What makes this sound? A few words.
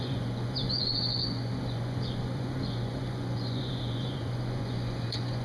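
tobacco pipe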